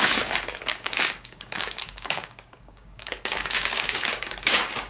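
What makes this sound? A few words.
crinkling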